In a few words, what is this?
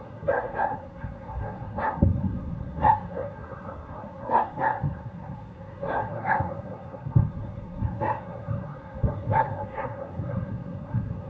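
dog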